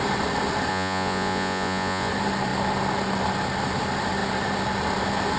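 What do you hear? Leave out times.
SD-1 Minisport ultralight's engine and propeller droning steadily in flight, mixed with rushing airflow, heard inside the small cockpit.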